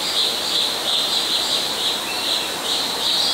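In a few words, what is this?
forest chorus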